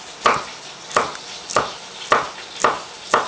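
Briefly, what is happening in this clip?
Kitchen knife chopping on a wooden cutting board.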